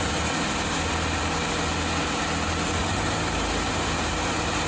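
Diesel engines of a Swaraj 855 and a Sonalika 750 tractor running hard, pulling against each other in a chained tug-of-war. A steady deep engine drone whose lowest rumble grows stronger about three seconds in.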